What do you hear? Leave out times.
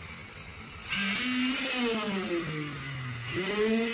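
Electric concrete needle vibrator's motor running with a high whine that slowly sags in pitch.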